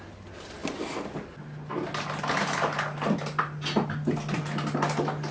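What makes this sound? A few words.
debris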